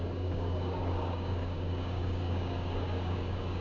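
Steady low machine hum with an even hiss.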